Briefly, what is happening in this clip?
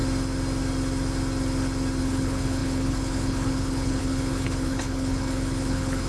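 Tow truck's engine idling steadily, a constant hum.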